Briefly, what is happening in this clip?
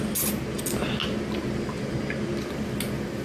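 Crab leg shells crackling and snapping in a few short bursts as they are picked apart by hand, with chewing, over a steady low hum.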